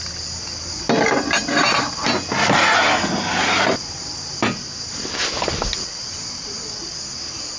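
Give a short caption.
Steady night chorus of crickets, a continuous high pulsing trill. Scattered knocks and clatters cut through it.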